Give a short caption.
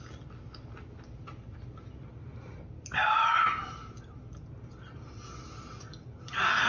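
A man chewing a spicy chicken sandwich.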